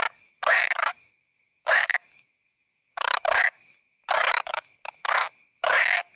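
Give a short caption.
Frogs or toads croaking: short calls repeated irregularly, often in quick runs of two or three, with brief gaps between runs. A faint, steady high tone runs underneath.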